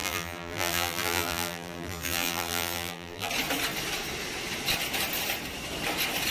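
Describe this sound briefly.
Vertical thread rolling machine running, rolling 5/16-inch threads onto 200 mm steel studs.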